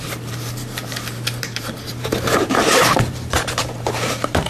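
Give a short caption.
Zipper on a fabric-covered hard-shell carrying case being pulled open in several short rasps, with handling scrapes and clicks.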